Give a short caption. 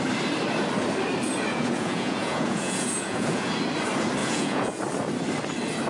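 A freight train's autorack and double-stack intermodal cars rolling past close by: a steady rumble and clatter of steel wheels on the rails, with repeated sharp clicks.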